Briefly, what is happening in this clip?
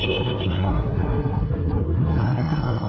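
A crowd of people talking and calling out over each other in the street, with traffic noise underneath.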